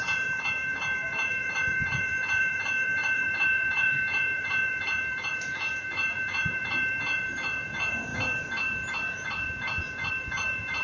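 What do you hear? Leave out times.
Railway level crossing warning bells ringing in a rapid, steady, repeated pattern while the boom gates are down.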